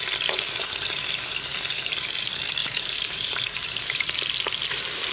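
Sliced onions sizzling steadily in hot oil in a cooking pot, just tipped in to fry. A few light clicks sound over the sizzle.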